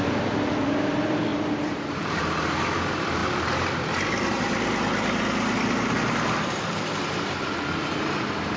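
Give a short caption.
Diesel engines of a column of modern farm tractors running as they drive past one after another.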